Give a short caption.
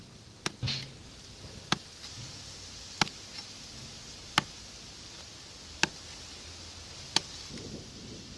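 A small pick striking a hard red earth bank in slow, regular blows.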